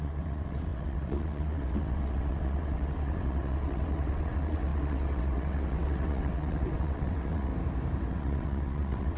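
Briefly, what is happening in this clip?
Diesel locomotive running as a train approaches, its low engine hum growing steadily louder.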